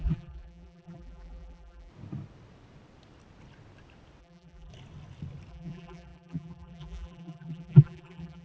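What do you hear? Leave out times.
Kayak paddling on calm water: a low, steady swishing and lapping from the paddle strokes, broken by a few sharp knocks.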